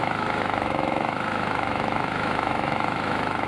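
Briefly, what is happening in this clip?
Krisbow petrol generator's engine running steadily, back in running order after its dried-out carburettor was cleaned.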